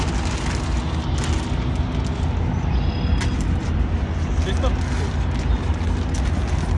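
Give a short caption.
Steady outdoor background noise with a heavy low rumble and a few faint scattered clicks.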